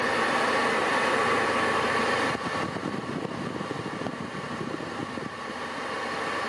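Steady rush of air-conditioning fans: the cabin blower pushing chilled air out of the dashboard vents, over a low hum from the electric A/C system. It dips about two and a half seconds in and builds back up near the end.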